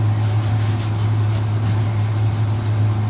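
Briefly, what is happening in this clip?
Chinese cleaver scraping scales off the side of a whole fish on a wooden chopping board, in quick runs of short rasping strokes, over a steady low hum.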